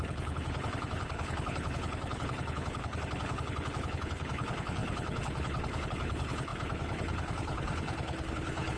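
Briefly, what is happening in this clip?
Small outrigger fishing boat's engine running steadily at an even speed, with a fast regular beat.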